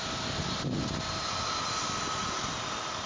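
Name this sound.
city traffic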